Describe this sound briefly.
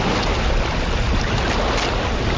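Motor boat under way: a steady engine rumble mixed with the rush of water and wind.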